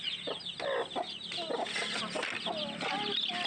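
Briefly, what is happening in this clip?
Hens clucking while chicks keep up a fast, high peeping chatter.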